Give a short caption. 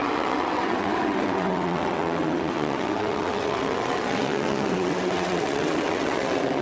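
Race trucks' engines running as they circle the oval, a steady loud drone whose pitch rises and falls as the trucks pass.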